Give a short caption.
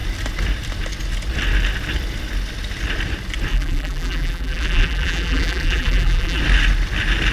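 BMW R1200GS Adventure's boxer-twin engine running at low speed over a rough dirt track, the note swelling and easing as the throttle changes, under a steady low rumble of wind on the microphone.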